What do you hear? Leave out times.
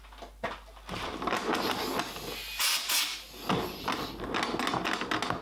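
Metal clatter at a metalworking lathe: a quick run of clicks, knocks and rattles as curled steel swarf is cleared off the lathe tool bit.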